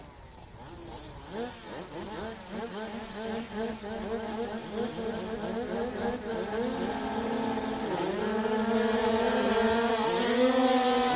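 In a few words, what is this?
motorcycle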